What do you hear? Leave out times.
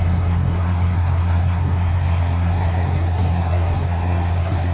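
Vintage David Brown tractor engines running steadily under load while working the ground with a plough.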